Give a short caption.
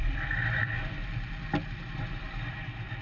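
Four-wheel-drive's engine running at low revs as the vehicle crawls over rough dirt, heard up close from beneath the chassis.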